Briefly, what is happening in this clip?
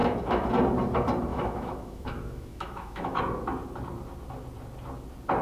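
Hand screwdriver tightening screws into a steel shed panel: irregular knocks and clinks of the tool and screws against the metal, each one ringing on in the steel.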